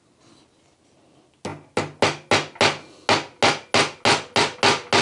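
Ball-peen hammer driving a pivot pin into a Porsche G50 clutch and brake pedal cluster: a quick, even series of about a dozen sharp metal strikes, roughly three a second. They start about one and a half seconds in and grow louder.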